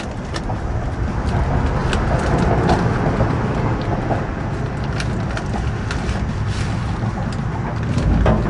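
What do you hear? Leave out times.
Reflective foil tape crinkling and rustling as it is pulled through behind a van's wall panel, with many small crackles.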